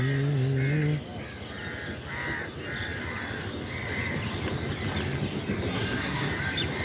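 Crows cawing again and again over steady street noise. A low drawn-out voice sounds for about a second near the start, and a sharp knock comes at the very end.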